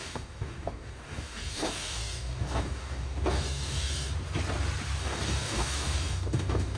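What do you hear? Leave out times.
Footsteps and shuffling on the crinkly plastic floor of an inflatable tent.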